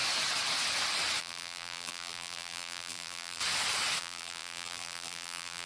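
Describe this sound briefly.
Rushing water of a small mountain stream cascading over granite rocks, a steady splashing hiss.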